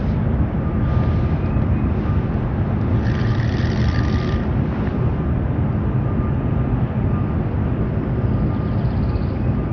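Distant road traffic: a steady low hum of vehicles, with a brief higher hiss about three and a half seconds in.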